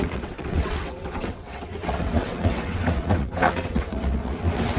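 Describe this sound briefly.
Rustling and crinkling of a folded, deflated air mattress being pushed down into its cardboard box, with scattered soft bumps and scrapes of the cardboard.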